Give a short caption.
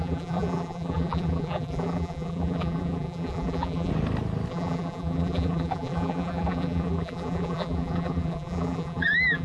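Siberian mother cat purring steadily while her newborn kittens nurse.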